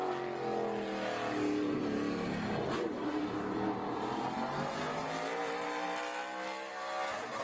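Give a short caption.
V8 engine of the No. 02 2010 Ford Fusion NASCAR Canadian Tire Series stock car running hot laps on an oval. The engine pitch climbs and falls over and over as the car accelerates down the straights and lifts into the turns.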